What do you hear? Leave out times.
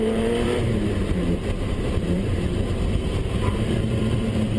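BMW 320/6's straight-six engine heard from inside the cabin, revving hard and climbing in pitch, dropping back and pulling up again several times as the car is driven flat out on a loose dirt stage.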